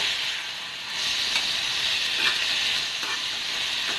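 Sweet corn kernels sizzling in a little hot oil in a metal pan while being stirred with a spoon. The spoon scrapes and knocks against the pan now and then over the steady sizzle, which dips briefly about a second in.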